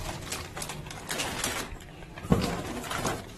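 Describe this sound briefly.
Plastic carrier bags crinkling and rustling in irregular bursts as hands rummage through them and the packets inside a cardboard box.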